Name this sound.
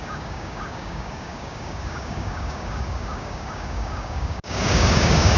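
dam water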